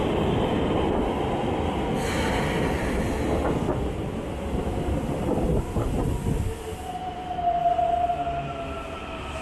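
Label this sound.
subway train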